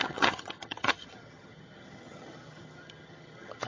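Coins clicking and clinking against a plastic coin holder in a car armrest organizer tray as they are pulled out by hand: a handful of sharp metallic clicks in about the first second.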